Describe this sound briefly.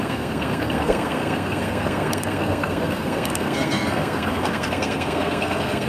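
Metal lathe running, its four-jaw chuck spinning a motorcycle bar-end insert while a cutting tool takes metal off to reduce the insert's diameter so it fits the handlebar.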